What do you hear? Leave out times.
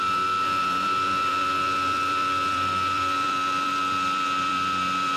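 E-flite Apprentice S 15e RC trainer's brushless electric motor and propeller, heard from on board the plane. It whines steadily.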